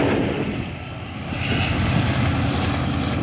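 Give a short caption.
SRT GEA-class GE diesel-electric locomotive running light, its engine drone growing steadily louder as it approaches.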